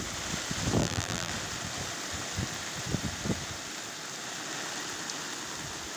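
Heavy rain pouring steadily over a flooded rice paddy, with gusts of wind buffeting the microphone in low rumbles about half a second in and again around two and a half to three and a half seconds in.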